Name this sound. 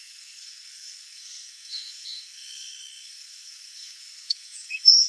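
sparrow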